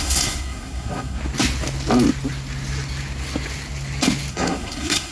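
Harvesting chisel (dodos) on a long pole striking and cutting into oil palm frond bases: two hard strikes with a few lighter knocks. A brief low voice-like sound follows each main strike, over a steady low hum.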